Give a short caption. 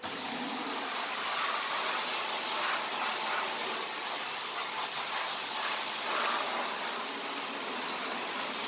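High-pressure washer jet blasting mud off a car's underbody and wheel arch.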